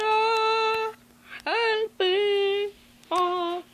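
A young voice singing four long held notes with short breaks between them, the second sliding up into its note.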